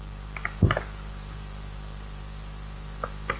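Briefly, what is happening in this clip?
Scattered clicks of typing on a computer keyboard, about ten in uneven groups.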